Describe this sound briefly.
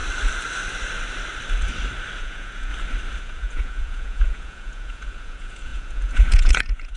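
Steady rush of a fast-flowing river under the jolts of a bike riding a rough path.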